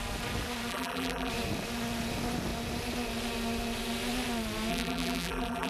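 3DR Solo quadcopter's motors and propellers whining steadily in flight, the pitch wavering briefly about four seconds in, over a low rumble.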